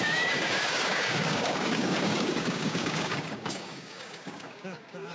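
Roller coaster ride noise: the train clatters rapidly along the track under a loud rushing noise, with a child's high screams at the start. A sharp click comes about three and a half seconds in, and the noise drops off markedly as the train slows.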